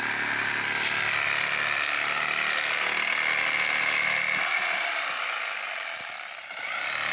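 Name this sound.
power saw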